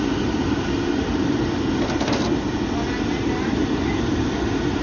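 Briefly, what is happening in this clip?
Gulab jamun deep-frying in hot oil in an iron kadhai, a steady sizzle and bubble.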